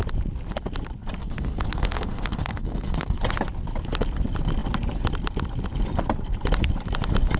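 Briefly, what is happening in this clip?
Hardtail mountain bike ridden over a rough gravel trail, heard from a camera duct-taped to the handlebars: a constant jumble of irregular knocks and rattles as the bike and camera mount jolt over the ground, over a low rumble from the tyres.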